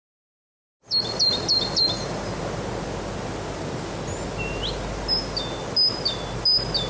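Ambience with a steady low rumble, over which small birds chirp: first a quick run of four short chirps, then several two-note calls, each a high note stepping down to a lower one. It starts about half a second in, after silence.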